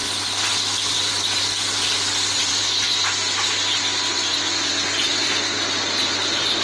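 Loud, steady running of a small electric machine: a low hum under a dense hiss, holding level without a break.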